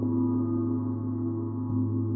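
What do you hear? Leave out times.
Sound-journey instruments ringing.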